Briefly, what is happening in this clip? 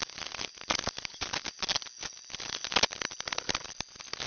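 Irregular clicks, taps and knocks of parts being handled and fitted back onto a car's front end: the A/C condenser and plastic grille trim.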